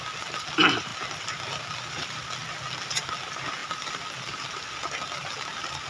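Light drizzle hissing steadily on a plastic tarp roof, with a short scrape about half a second in.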